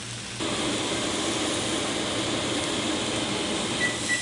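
Egg whites and turkey sausage patties frying in nonstick pans, a steady sizzle that gets louder about half a second in, over a low steady hum.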